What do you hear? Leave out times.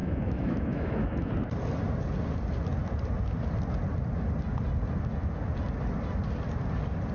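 Kīlauea lava fountain erupting.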